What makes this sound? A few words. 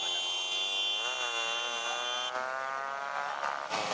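buzzing tone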